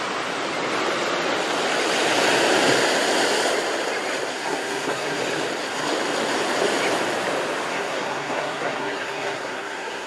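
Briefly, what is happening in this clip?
Ocean surf washing in.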